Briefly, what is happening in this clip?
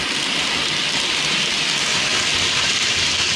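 N gauge model train (KATO 117 series) running along the layout's track: a low rolling rumble of its wheels and motor.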